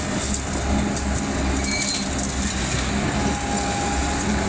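Hyundai tracked excavator's diesel engine running steadily as it works a rubble pile, a continuous low rumble.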